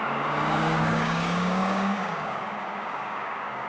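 Lamborghini Gallardo's V10 engine accelerating as the car passes, its note rising steadily for about three seconds, then dropping off as it lifts and pulls away.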